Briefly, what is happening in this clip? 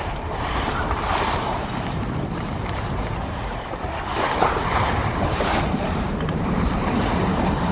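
Wind buffeting the microphone over the rush and splash of water along the hull of a sailing yacht under way, swelling and easing by turns.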